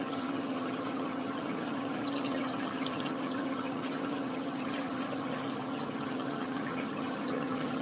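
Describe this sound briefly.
Water steadily trickling and splashing into an aquaponics fish tank, over the constant hum of the system's pump.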